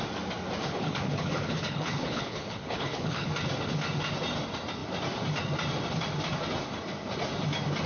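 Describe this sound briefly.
Electric commuter train (KRL Commuter Line multiple unit) rolling past close by, its wheels clattering over the rail joints in a steady clickety-clack.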